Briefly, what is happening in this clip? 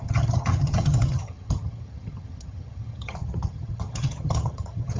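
Typing on a computer keyboard close to the microphone.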